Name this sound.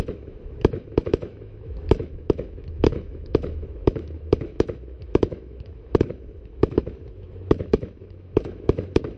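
fireworks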